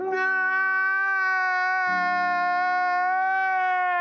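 A man wailing in one long, loud, high cry that starts a moment in and holds almost level in pitch, over a low steady hum.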